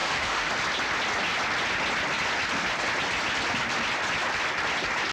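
Hearing-room audience applauding, a steady, dense clapping that stops abruptly near the end.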